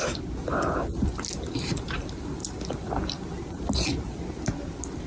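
A person eating soup noodles: a short loud slurp as a forkful of noodles is drawn into the mouth, then chewing with scattered soft mouth clicks and smacks, one stronger smack about three and a half seconds in.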